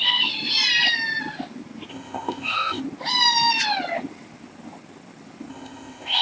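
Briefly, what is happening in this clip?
Young kittens meowing: three longer high-pitched meows and one short one, each falling in pitch.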